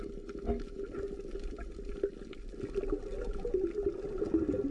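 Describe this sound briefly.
Muffled underwater water noise on a submerged camera moving through the sea, a steady low rushing with swirling surges.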